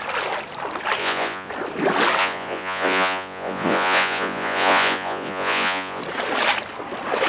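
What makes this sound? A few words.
wading footsteps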